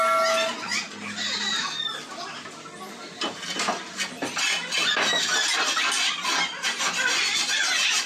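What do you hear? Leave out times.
Metal hand tools at work on masonry and timber.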